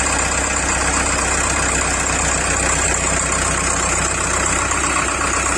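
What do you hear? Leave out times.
Powertrac Euro 55 tractor's diesel engine running steadily close by, with an even low hum and no revving.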